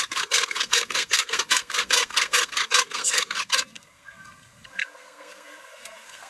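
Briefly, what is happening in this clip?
Wooden bow drill being worked with quick back-and-forth strokes of the bow, its thin steel bit cutting into a block of wood.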